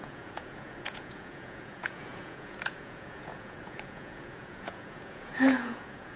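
Scattered soft clicks and smacks of a baby eating rice cereal off a spoon, the sharpest about two and a half seconds in. A short baby grunt about five and a half seconds in.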